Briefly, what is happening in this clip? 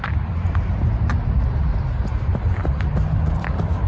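Footfalls of several runners on snow-dusted grass, irregular steps coming closer and passing, over a low rumble of wind on the microphone.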